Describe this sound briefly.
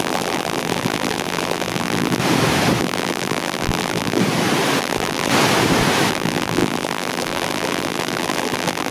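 Shallow moorland river rushing steadily over limestone rocks and small cascades.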